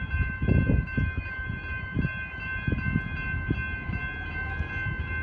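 Level crossing warning bells ringing steadily, with irregular low thumps underneath.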